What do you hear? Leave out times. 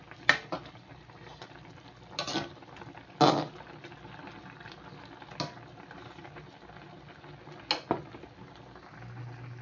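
Chicken adobo sauce bubbling steadily in a metal wok, with a metal spatula knocking and scraping against the pan as the pieces are stirred.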